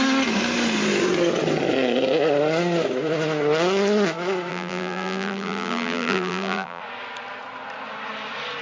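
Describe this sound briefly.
Several World Rally Cars, each with a turbocharged four-cylinder engine, passing one after another. The engines rev hard and fall away repeatedly through gear changes and corners.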